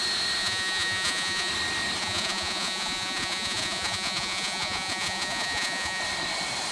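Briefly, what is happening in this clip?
Boeing 757-200's jet engines running loud and steady as the airliner taxis close by, with a high fan whine over the roar of the exhaust.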